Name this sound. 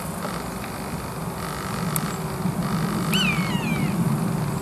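buzzard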